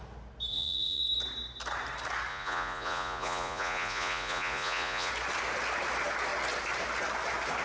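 Spectators clapping and cheering at a youth game, starting about one and a half seconds in and carrying on. Just before it comes a single short, high whistle blast.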